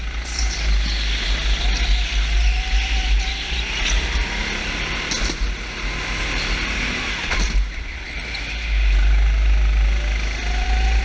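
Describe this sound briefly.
Racing vehicle engine revving up and down again and again, its pitch rising and falling, over a heavy low rumble.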